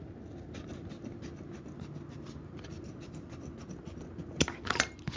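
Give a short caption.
Hand shoe-repair work on a shoe.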